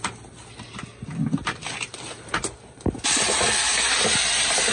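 Firewood sticks clattering and knocking as they are handled at a wood cooking fire on an earth floor, with one louder knock about three seconds in. Right after it, a steady loud hiss starts abruptly.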